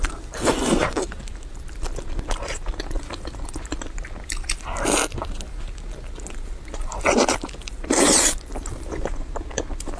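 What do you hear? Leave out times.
Close-miked eating sounds: biting into a glazed grilled eel and taking in and chewing spicy noodles.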